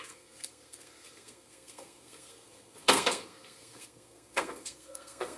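A few sharp knocks or clatters against a quiet background. The loudest is a double knock about halfway through, with two smaller ones in the last two seconds.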